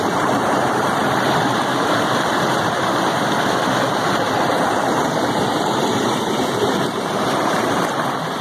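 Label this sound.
stream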